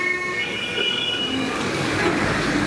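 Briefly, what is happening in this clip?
Two-tone German emergency siren (Martinshorn) alternating between its two pitches on THW trucks running with blue lights. For a long middle stretch the siren gives way to the loud diesel engines and road noise of heavy trucks passing close by.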